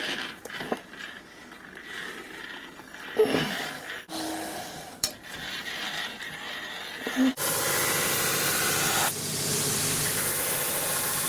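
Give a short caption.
Cobbler's sole machine working its toothed feed wheel along the edge of a new leather shoe sole, running unevenly with bursts of quick clicking.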